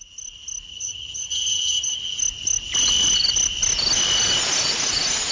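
Crickets chirping: a steady high trill with regular chirps about four a second. About two and a half seconds in, a loud rushing noise joins them and cuts off near the end.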